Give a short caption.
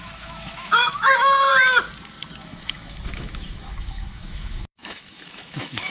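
Roosters crowing and chickens calling.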